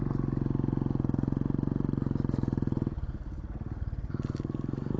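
Motorcycle engine pulling under throttle through a rocky river crossing. It runs steady and strong, drops back about two and a half seconds in, then picks up again with its pitch rising near the end.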